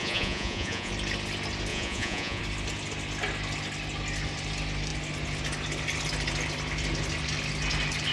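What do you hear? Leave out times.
Aquarium water trickling and splashing steadily through an overhead filter box of filter media, over a steady low hum of the pump.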